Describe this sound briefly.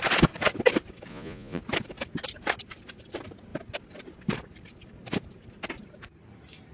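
Clothes and hangers being handled in a wardrobe: scattered clicks and knocks of hangers and items being moved.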